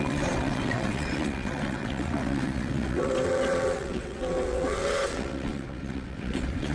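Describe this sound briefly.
Steam locomotive M4 working a heritage passenger train, its exhaust beating steadily and growing louder as it approaches.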